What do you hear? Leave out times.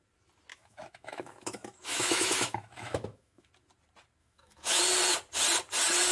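Craftsman cordless drill spinning a wire brush. It is triggered in two short bursts.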